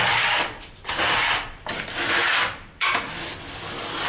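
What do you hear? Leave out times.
Hand trowel scraped across a freshly tiled mortar countertop in repeated rasping strokes, clearing off excess mortar.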